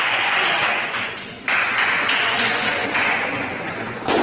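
Spectators applauding in a large hall. The applause dies away over the first second and a half, then breaks out again in short bursts, the loudest near the end. Sharp ticks of table-tennis balls sound in the background.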